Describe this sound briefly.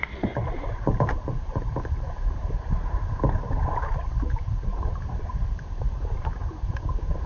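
Sea kayaks being paddled across choppy water: irregular paddle splashes and water slapping against the hull, over a steady low rumble.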